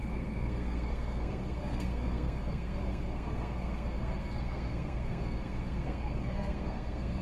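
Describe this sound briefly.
Metro Cammell electric multiple unit standing still, its onboard equipment giving a steady low hum.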